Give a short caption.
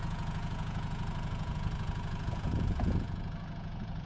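A Foton light truck's engine idling steadily.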